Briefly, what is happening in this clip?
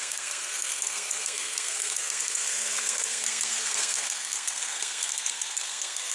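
Model train running on track: a model EH200 electric locomotive pulling a long string of Taki 1000 tank cars, with a fast, steady clatter of small wheels on the rails.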